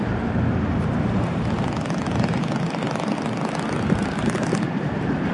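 Steady low rumble of a triple-deck harbour ferry's engines under way, mixed with wind buffeting the microphone and choppy harbour water.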